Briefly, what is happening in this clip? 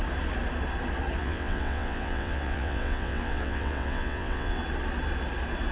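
EP2K electric locomotive starting an express passenger train slowly away: a steady hum and rush from its motors and cooling blowers over a deep rumble.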